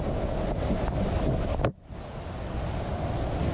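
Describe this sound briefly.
Loud, steady rush of a flooded waterfall and whitewater rapids heard from right on the water in a kayak, with wind buffeting the camera microphone.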